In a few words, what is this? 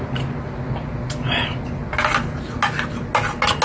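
spoon and pot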